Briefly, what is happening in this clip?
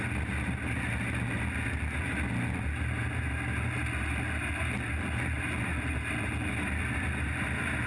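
Trophy truck driving fast over a gravel desert track: a loud, steady engine under load, mixed with the rush of tyres on gravel, heard from a camera mounted by the front wheel.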